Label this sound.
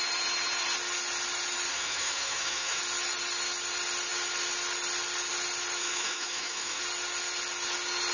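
belt sharpener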